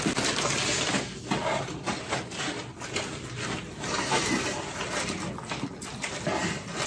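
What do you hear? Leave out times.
Eating and handling noises at close range.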